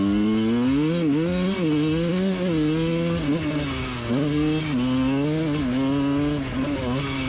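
Two-stroke motocross bike engine ridden hard, revving high with its pitch rising and falling repeatedly as the throttle is worked.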